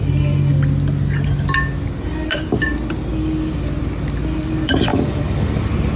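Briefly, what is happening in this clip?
Metal ladle clinking against a ceramic soup bowl as the soup is stirred and scooped.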